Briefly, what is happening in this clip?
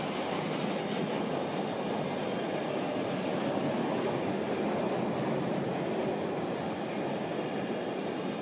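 Diesel freight locomotive passing close by.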